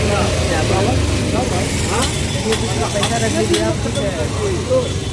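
Busy street background: a vehicle engine running steadily under voices chattering nearby, with a few sharp clicks about halfway through.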